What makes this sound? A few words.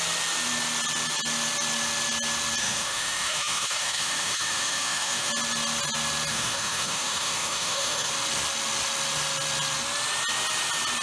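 band saw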